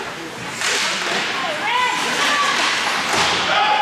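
Ice hockey play: skates scraping across the ice in hissing bursts, with players shouting.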